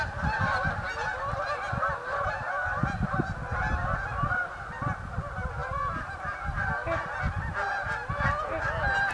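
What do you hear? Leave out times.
A large flock of geese honking continuously, many calls overlapping into a steady chorus, with a few low thumps.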